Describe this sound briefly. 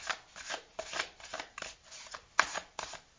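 A deck of tarot cards being shuffled by hand, the cards snapping and sliding against each other in faint, quick, irregular clicks.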